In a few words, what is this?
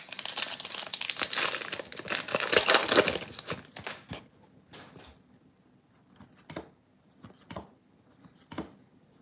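card pack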